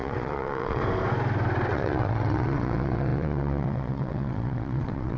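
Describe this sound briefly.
Motorcycle tricycle with a sidecar passing close by.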